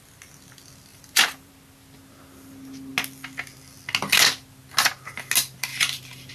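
Thin plastic backing film crinkling and clicking as it is peeled off a plastic screen protector. There are a few short crackles: one about a second in, the loudest just under four and a half seconds in, and several more scattered through the second half.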